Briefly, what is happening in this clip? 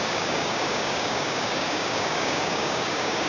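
Two small waterfalls spilling over rocks into a stream, a steady, even rush of water that does not change.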